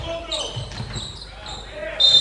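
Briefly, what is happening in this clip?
Basketball being dribbled on a hardwood court in a large, echoing sports hall.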